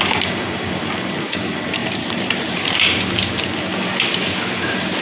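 Hand-eating sounds: fingers working rice and fried food in a cardboard takeaway box, and chewing, heard as a few short crunches and clicks, the loudest about three seconds in, over a steady background hiss.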